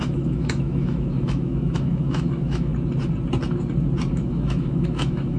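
Close-miked chewing of a crunchy salad of romaine lettuce and croutons: a run of small, irregular crisp crunches over a steady low hum.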